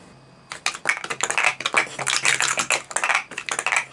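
Plastic sport-stacking cups clacking rapidly against each other and the mat as they are stacked up and down at speed, starting about two-thirds of a second in after a brief quiet moment.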